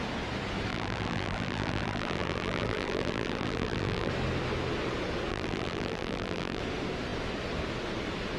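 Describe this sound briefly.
Muddy floodwater and mudflow rushing down a street in a steady, loud torrent.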